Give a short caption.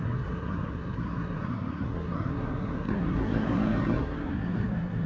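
Sport motorcycles with loud aftermarket exhausts riding hard together.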